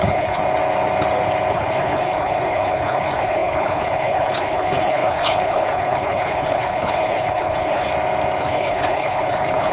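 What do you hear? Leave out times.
Steady electrical-sounding hum of room noise, with a few faint sharp clicks.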